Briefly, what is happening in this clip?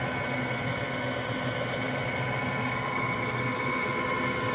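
Radial drill running steadily, its twist bit boring a hole of a little over 5/8 inch through thick steel plate. The sound is a constant machine hum with a few held tones.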